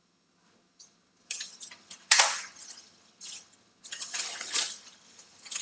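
Plastic shrink wrap being torn and peeled off a DVD case, crinkling in bursts from about one and a half seconds in, with one sharp, loud crackle just under two and a half seconds in.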